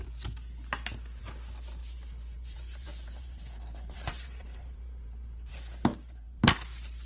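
A Blu-ray steelbook case and its cardboard slipcover being handled and turned over: soft rustling and sliding with scattered small clicks, then two sharper taps about five and a half and six and a half seconds in.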